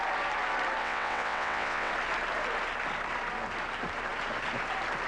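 Audience applauding a performer's introduction: loud, dense clapping that eases slightly in the second half.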